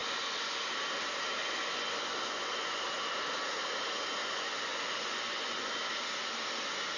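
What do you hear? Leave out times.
Jet engines of a Boeing 777-300ER (GE90 turbofans) running at taxi power with a steady whine.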